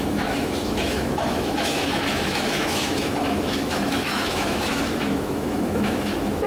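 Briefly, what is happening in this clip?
Young British shorthair kitten mewing.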